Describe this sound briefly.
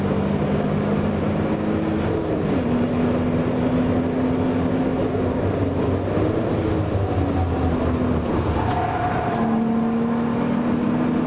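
BMW Z3 2.8's straight-six engine pulling hard through the gears, heard from inside the cabin: its pitch climbs steadily and drops back at each of several gear changes, over continuous road and wind noise.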